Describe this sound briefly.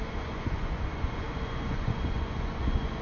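Aerial ladder fire truck's engine and hydraulics running with a steady hum.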